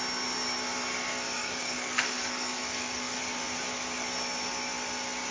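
Electric pressure washer running steadily, its motor humming while the wand sprays water onto a concrete pool floor. One sharp click a little over one and a half seconds in.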